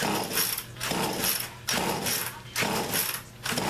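A chainsaw engine on the bench being worked by hand, giving five short whirring, ratcheting strokes about one a second.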